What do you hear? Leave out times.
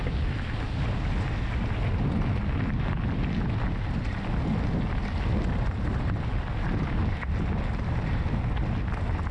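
Steady wind rushing over the microphone of a camera on a moving mountain bike, over the rolling of its tyres.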